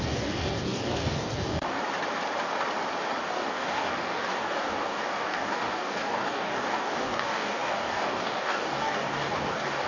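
Floodwater rushing through a street, a steady noise of running water; about a second in it cuts to heavy rain pouring down, an even hiss without low rumble.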